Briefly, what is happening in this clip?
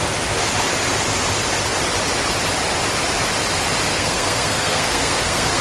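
Mountain stream rushing over rocks and a small cascade.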